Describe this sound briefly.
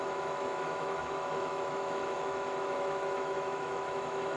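Vertical milling machine's spindle head running at a steady speed: an even mechanical whine made up of several steady tones.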